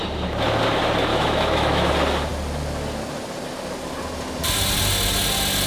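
Concrete slab extruder machine running: a steady motor hum with rougher machine noise over it for the first couple of seconds. The sound changes abruptly to a hissier machine noise near the end.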